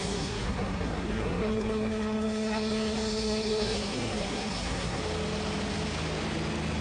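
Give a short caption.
A truck engine running steadily.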